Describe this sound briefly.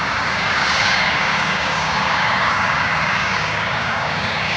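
Case IH combine running as it harvests soybeans: a steady engine hum under a rushing noise from the header and threshing, swelling and fading several times.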